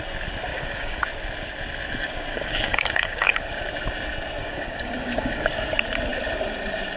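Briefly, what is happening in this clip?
Underwater sound in a swimming pool: a steady hum with gurgling and scattered sharp clicks and knocks.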